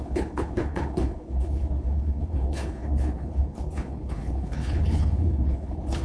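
Small clicks and taps of model-kit parts being handled and fitted into a miniature house, with a low rumble growing louder toward the end.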